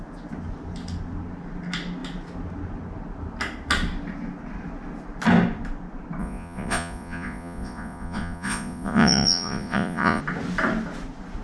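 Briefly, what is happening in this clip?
Small metallic clicks and taps from a chrome toilet roll holder and an Allen key being handled as the holder is fixed to its wall plate.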